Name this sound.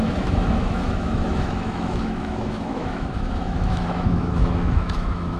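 engine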